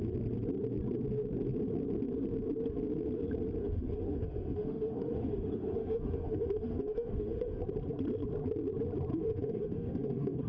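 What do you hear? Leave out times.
Steady low rumble of water heard underwater through a camera's housing, with no clear strokes or breaks.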